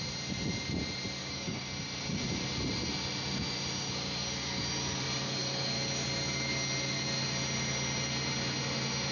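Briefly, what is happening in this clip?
CNC vertical machining centre running with a steady hum of several tones.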